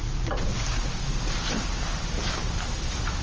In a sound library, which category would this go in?
Sound effects > Other mechanisms, engines, machines